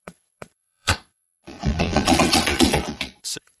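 A duck's webbed feet slapping on a concrete floor in a few short steps, then one sharp loud knock about a second in. After it comes a heavier rumbling clatter lasting over a second.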